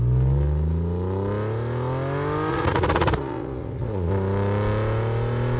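Car engine accelerating hard, its pitch climbing for about three seconds. A rapid crackle of pops follows, then the revs drop and climb again in the next gear.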